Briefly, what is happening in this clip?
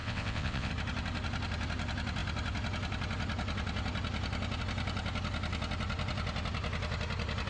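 John Deere 830's two-cylinder diesel tractor engine running steadily under load while pulling a weight sled.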